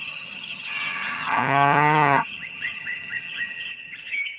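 A cow moos once, one long moo lasting about a second, about a second in, over a steady high-pitched tone. A quick run of short chirps follows the moo.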